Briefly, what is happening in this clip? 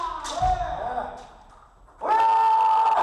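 Kendo kiai shouts echoing in a large wooden-floored hall, with thuds from stamping footwork (fumikomi) and sharp cracks of bamboo shinai striking armour.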